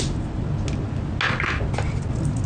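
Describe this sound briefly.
Light kitchen handling sounds: about a dozen scattered clicks and taps as chopped walnuts are picked off a metal baking tray and a silicone spatula moves in a glass mixing bowl.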